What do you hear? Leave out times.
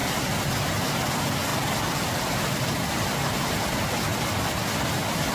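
Steady rushing noise of water.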